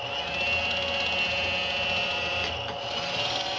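Small electric motor of a Meccano robot arm running with a steady high whine as it drives the arm up and down. It stops briefly about two and a half seconds in and starts again.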